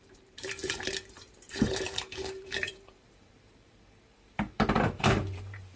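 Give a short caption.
Boiling water poured from an electric kettle into an empty glass jar in a stainless-steel sink, splashing in three short spurts as the jar is scalded clean.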